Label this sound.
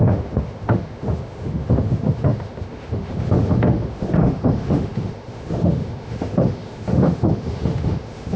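roof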